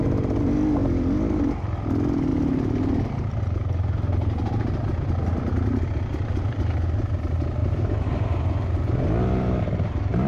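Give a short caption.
Dirt bike engine running with a steady low drone, revving up and down in repeated bursts.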